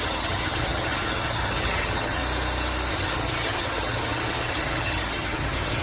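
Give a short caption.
Wood-Mizer portable band sawmill running, its engine droning steadily under a constant high hiss.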